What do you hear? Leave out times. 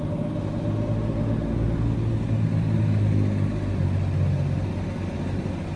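Road traffic, mostly small motorcycles riding past: engine hum that swells and fades several times as bikes come and go, over a steady low drone.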